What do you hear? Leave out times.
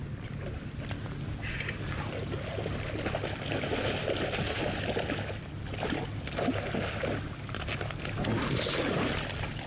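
Sea water sloshing and splashing while a hooked pink salmon is played at the shore, over a steady low hum.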